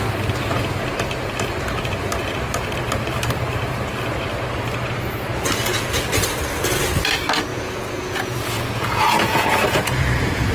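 Plastic UPS casing knocking and clattering as its top cover is swung down and closed, a few sharp knocks in the second half, the loudest near the end. A steady low hum runs underneath.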